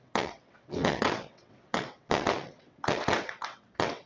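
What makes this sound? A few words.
fireworks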